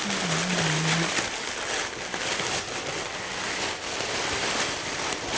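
Tissue paper rustling and crinkling continuously as it is pulled open and pushed aside by hand. A brief low hum from a woman's voice about half a second in.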